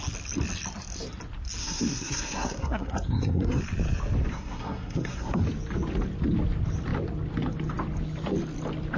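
Small waves slapping and knocking against the hull of a small fishing boat, with wind on the microphone. A low steady hum comes in about halfway through.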